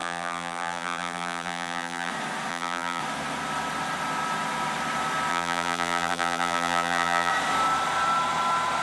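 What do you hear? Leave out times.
Northern Class 158 diesel multiple unit running along the platform, its engine a steady set of tones.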